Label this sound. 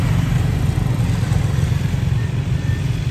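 vehicle engine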